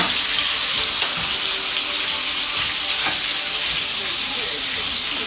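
Sausages sizzling in a frying pan, a steady hiss, with a few faint clicks.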